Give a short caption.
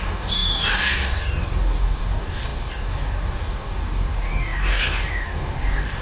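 Birds calling.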